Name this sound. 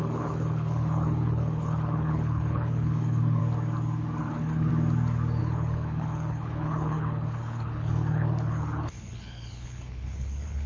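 motor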